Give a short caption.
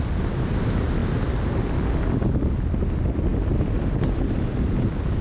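Strong wind buffeting the microphone at sea, a steady low rumble over the rush of choppy open-ocean waves.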